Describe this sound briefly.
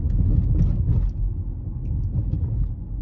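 Honda CR-V driving, heard inside the cabin.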